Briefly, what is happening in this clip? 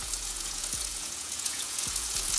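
Spring rolls shallow-frying in hot oil in a frying pan: a dense, steady crackle and sizzle of oil bubbling around the wrappers, getting louder as more rolls are added.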